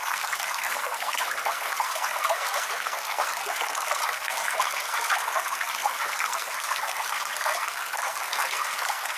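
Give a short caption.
A thin stream of water pouring from a pipe spout into a full bathtub, trickling and splashing steadily.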